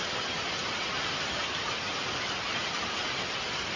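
Steady rain, an even hiss with nothing else standing out.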